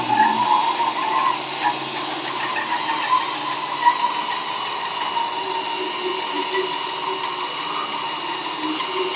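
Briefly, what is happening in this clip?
Magnetic drill running with a countersink bit cutting into a steel truck frame rail under cutting oil: a steady motor whine with cutting noise.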